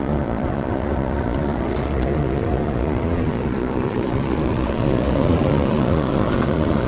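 Outdoor central air-conditioner condensing units, a Guardian and a Trane XB13, running: a steady compressor hum under the even rush of the condenser fans.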